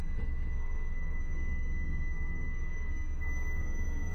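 Diesel truck engine idling: a steady low rumble with a faint, steady high-pitched whine over it.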